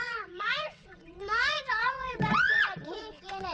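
Young children's high-pitched voices, with a short pause about a second in.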